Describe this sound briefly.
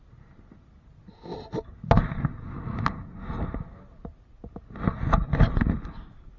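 Handling noise from the camera being moved and bumped: two spells of sharp knocks and clicks over a rumbling rustle.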